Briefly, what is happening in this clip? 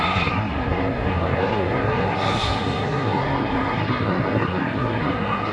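A BNSF freight train rolling past at close range, its wheels running with a steady rumble. Wheel flanges squeal on the curving canyon track: a high squeal comes and goes repeatedly, with a few brief sharper squeals above it.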